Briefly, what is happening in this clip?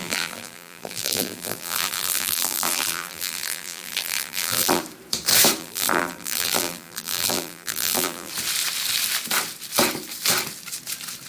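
Kitchen knife chopping tomatoes and other vegetables on a wooden cutting board.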